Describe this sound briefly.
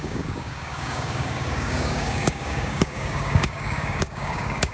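Road traffic.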